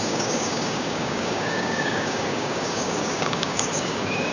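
Steady background hiss with a few faint high chirps, and a few light clicks from a spoon scraping thick ground chilli paste out of a steel mixer jar, a little past halfway.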